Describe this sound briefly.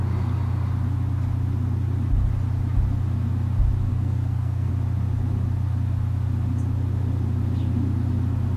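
Steady low background hum, with a few soft low knocks scattered through it.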